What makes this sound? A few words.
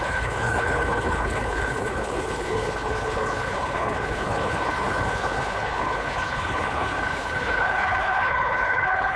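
siren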